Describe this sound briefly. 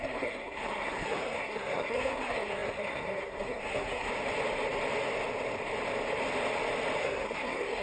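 Wind rushing over a bike-mounted camera, with tyre noise from a road bike descending on tarmac.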